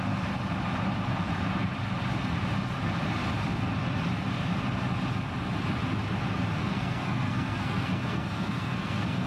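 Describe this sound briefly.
John Deere 9560STS combine harvester running steadily while harvesting corn, its engine and threshing machinery making a constant, even drone.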